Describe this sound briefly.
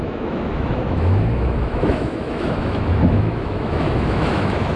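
Water rushing and splashing against the front of a Toyota Hilux Surf as it drives up a flowing stream bed, its engine revving up and down over and over beneath the water noise. Wind buffets the microphone.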